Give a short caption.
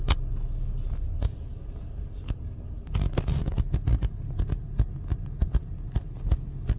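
Low, steady road rumble inside a slowly moving car's cabin.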